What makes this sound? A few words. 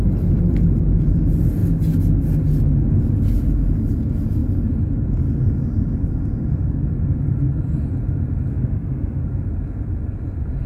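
car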